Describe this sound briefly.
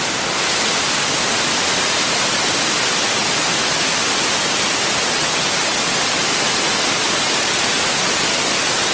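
A steady, unchanging hiss like static, spread evenly from low to high pitches, with no other sound.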